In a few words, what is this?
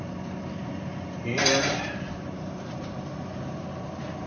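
cookware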